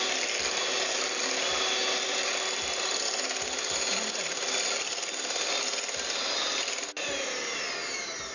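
Electric hand mixer running at low speed, its beaters whipping chilled fresh cream in a glass bowl with a steady whir. It breaks off for an instant about seven seconds in, then runs on more quietly and fades near the end.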